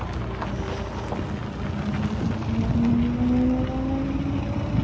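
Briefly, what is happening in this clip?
A single-deck service bus drives past and pulls away.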